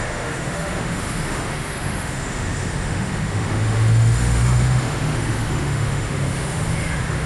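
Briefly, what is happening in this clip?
Busy city road traffic: a steady mix of cars, buses and motorcycles.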